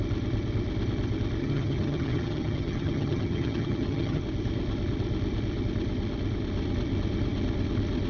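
Harley-Davidson Sportster's air-cooled V-twin engine idling steadily.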